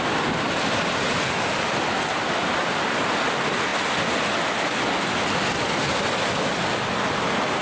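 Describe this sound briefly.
Small ocean waves breaking and washing up a sandy beach: a continuous rush of surf.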